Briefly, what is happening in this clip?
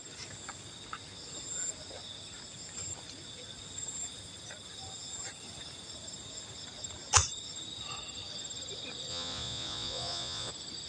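A faint, steady insect chorus of several high, unbroken shrill tones.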